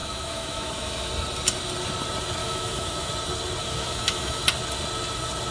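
Bradford White natural gas water heater on its first heat-up: a steady hum with three sharp pops, one nearly two seconds in and two close together past four seconds. The popping is the tank and burner expanding as they heat for the first time, and it fades as the heater warms.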